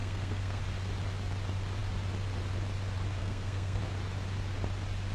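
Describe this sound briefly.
Steady hiss with a constant low hum underneath: the background noise of an old film soundtrack.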